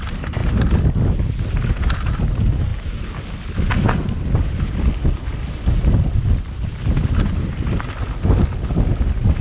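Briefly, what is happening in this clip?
Wind rushing over a helmet-mounted camera's microphone while riding a mountain bike downhill, with the tyres rolling over dirt and leaf litter and the bike knocking and rattling over bumps.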